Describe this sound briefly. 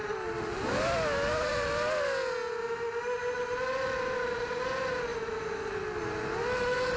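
Racing quadcopter's brushless motors and propellers whining steadily, heard from on board, the pitch wavering up and down with throttle. Four short surges of rushing noise come through the whine.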